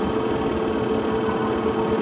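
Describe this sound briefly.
Film projector running: a steady mechanical whirr with a constant hum.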